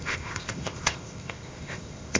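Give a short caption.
Metal tongs clicking and tapping against a plastic bowl and each other while turning octopus in a wet marinade.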